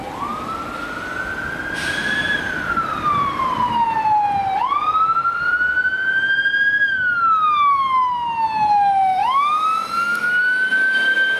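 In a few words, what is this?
siren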